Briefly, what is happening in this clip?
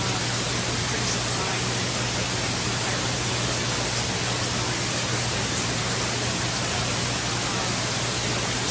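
Steady hiss of the recording's background noise with a constant low electrical hum, and a few faint ticks.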